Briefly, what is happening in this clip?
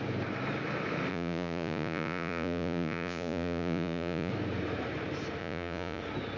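Diesel truck engine running.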